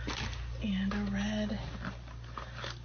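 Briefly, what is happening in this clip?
Plastic marker cap clicking onto a marker pen.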